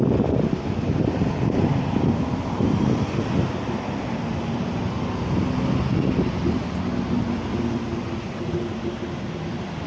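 Uneven low rumble of wind buffeting the microphone over the general noise of a construction site. A faint steady machinery hum comes through in the second half.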